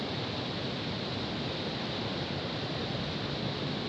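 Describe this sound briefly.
Muddy canal water rushing and churning white through a culvert under a road bridge: a steady, unbroken rush of water.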